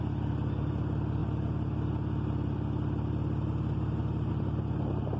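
Car engine idling steadily, with an even low pulsing.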